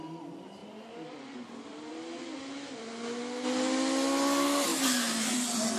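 Two racing motorcycles, one a Suzuki Katana, accelerating flat out in a drag sprint. Their engine notes climb in pitch and grow louder, then fall in pitch about four and a half seconds in.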